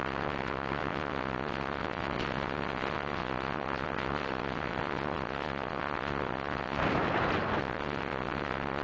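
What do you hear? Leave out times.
Steady rush of wind over the microphone of a camera on a motorcycle riding at road speed, the bike's running noise buried in the wind.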